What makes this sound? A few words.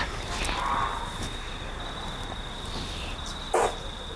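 dartboard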